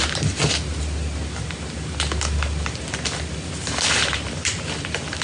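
Plastic pack of grated coconut crinkling and rustling as it is handled, in short sharp bursts, the loudest about four seconds in, over a faint steady low hum.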